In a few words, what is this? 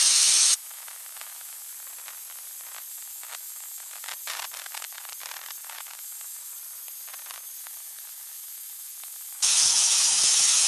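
angle grinder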